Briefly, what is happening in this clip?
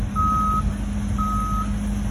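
School bus reversing.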